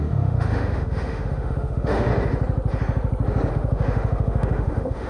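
Motorcycle engine running at low revs with a steady, even beat. About two seconds in there is a short burst of rougher noise, and the engine sound fades out near the end.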